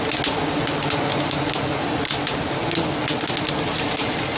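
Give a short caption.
Wild giant honeybees humming around their comb as it is smoked out for honey, with many irregular sharp crackles and clicks over the hum.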